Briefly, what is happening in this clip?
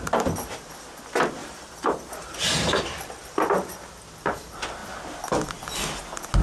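Footsteps and scattered knocks of someone moving about inside a boat's cabin.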